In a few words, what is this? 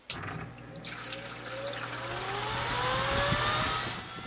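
exhaust fan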